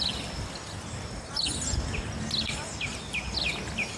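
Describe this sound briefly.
Birds chirping outdoors.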